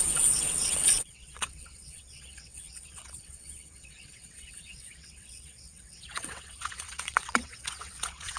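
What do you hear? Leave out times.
A steady, high-pitched chorus of insects chirring, with rhythmic trains of chirps at other pitches laid over it.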